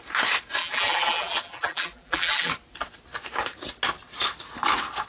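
A small cardboard box being opened by hand: the sleeve scrapes and slides off the inner box, with paper rustling and a scatter of light clicks and taps as the packaging is handled.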